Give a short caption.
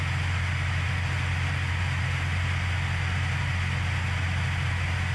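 Cessna Hawk XP's six-cylinder Continental IO-360 engine and propeller droning steadily in flight, heard from a camera mounted outside on the airframe, with a hiss of passing air.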